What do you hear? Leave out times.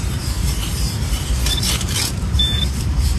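Loose sand scraping and rustling as a handheld metal-detecting pinpointer is pushed and dragged through it, with four short, high beeps from the pinpointer.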